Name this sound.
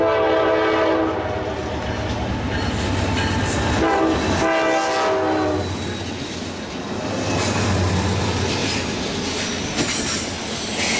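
freight train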